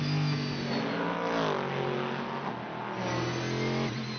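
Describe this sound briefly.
Panoz Esperante GTR-1's 6-litre V8 race engine running at racing revs.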